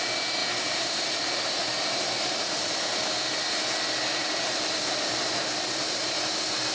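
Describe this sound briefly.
Airbus A330-200 airliner's twin jet engines running steadily: a loud rush of jet noise with high whining tones on top.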